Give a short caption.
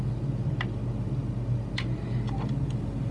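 A steady low hum with faint, sharp ticks at irregular intervals, about nine in all.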